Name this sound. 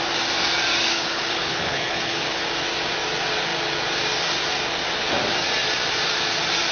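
welding arc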